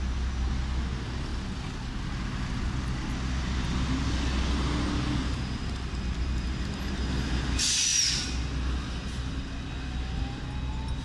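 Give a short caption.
Alstom Citadis 302 low-floor tram running with its electric traction whine, several steady tones and one falling in pitch as the tram slows, over a low rumble of wheels and road traffic.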